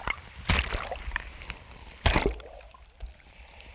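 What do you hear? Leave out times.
Small sea waves breaking and sloshing in shallow surf, heard from right at the waterline.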